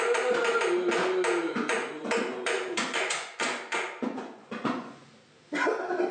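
Improvised hand percussion on bongos and household objects, about four quick strokes a second, under a man's wordless singing. The playing dies away about four seconds in; after a short lull, voices start up again near the end.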